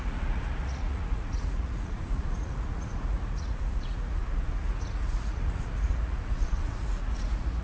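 Outdoor background noise: a steady low rumble, with a few faint, short high chirps scattered through.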